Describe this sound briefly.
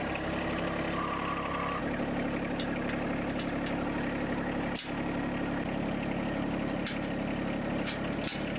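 John Deere 1025R compact tractor's three-cylinder diesel engine running steadily.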